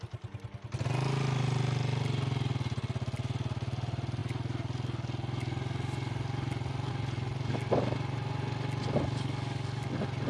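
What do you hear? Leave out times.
Honda motorcycle engine running while riding along a bumpy dirt track.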